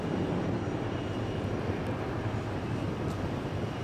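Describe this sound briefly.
Boeing 737-300's CFM56-3 turbofan engines running at low thrust as the airliner taxis: a steady, broad rumbling roar with a faint high whine. The sound eases slightly as the jet turns away.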